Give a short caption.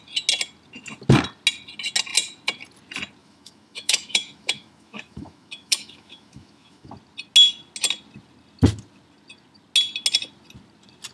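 Steel wrench clinking on the nut of a turbocharger's V-band clamp as the clamp is worked tight around the turbine housing: runs of quick metallic clicks and clinks, broken by a few dull knocks.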